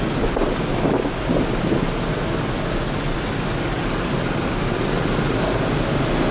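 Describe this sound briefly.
Motorbike ride through city traffic: steady road and wind noise with the rumble of engines, and other vehicles' horns tooting briefly several times.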